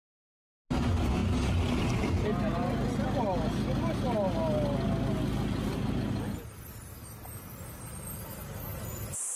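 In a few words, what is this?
nature ambience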